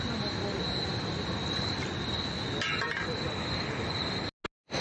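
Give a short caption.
Insects keeping up a steady high-pitched drone over a loud, even hiss.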